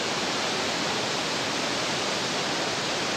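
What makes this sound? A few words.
stream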